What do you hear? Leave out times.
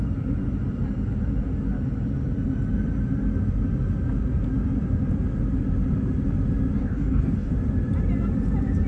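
Airbus A320's jet engines spooling up to takeoff thrust, heard from inside the cabin.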